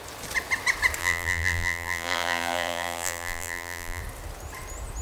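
A bird calling a quick run of short repeated notes, about six a second for under two seconds, followed by a faint rustle and a few small high chirps near the end.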